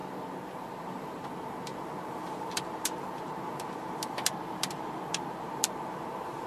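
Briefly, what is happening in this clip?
Interior sound of a BMW 118i (F20) at motorway speed: its 1.5-litre three-cylinder turbo engine, with steady tyre and wind noise and a steady hum, slowly getting louder. Many short sharp ticks cut through, growing more frequent.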